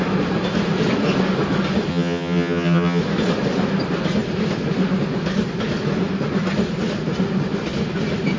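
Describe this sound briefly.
Long freight train of container wagons, hauled by an ÖBB Taurus electric locomotive, rolling past close by.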